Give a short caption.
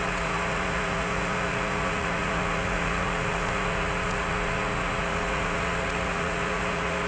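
Steady electrical hum and static hiss with several steady tones at fixed pitches, unchanging throughout.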